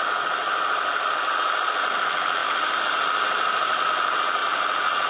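JMD-1 milling machine running steadily, its spindle turning a 2 mm end mill that is cutting a groove in the floor of a square pocket in a duralumin ball.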